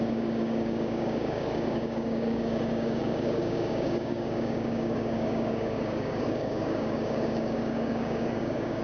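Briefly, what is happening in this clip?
Riding lawn tractor's 15.5 hp Briggs & Stratton engine running at a steady speed while the mower is driven.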